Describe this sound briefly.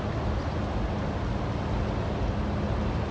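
Steady low drone of a small cargo ship's diesel engine passing on the river, a few even hum tones under a constant hiss.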